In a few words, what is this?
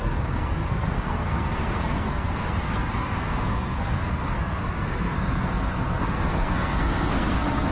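road traffic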